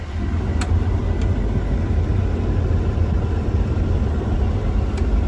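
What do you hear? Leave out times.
Mack Titan heavy-haul diesel truck engine running steadily under way, heard from inside the cab as a deep low rumble with a few faint ticks.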